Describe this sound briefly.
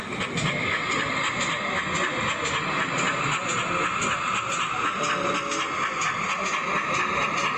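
Model pannier tank steam locomotive running with sound: a rapid, steady chuffing.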